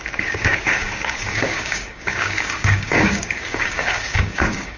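A hand squishing and kneading chicken pieces in a thick gram-flour (besan) and spice batter in a plastic bowl: irregular wet squelches and rustles, with one sharp knock a little after three seconds in.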